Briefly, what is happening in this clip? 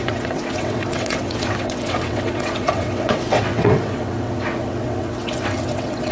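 A spoon stirring flour and water into a thick, wet batter in a plastic tub, with scattered knocks and scrapes against the tub's sides.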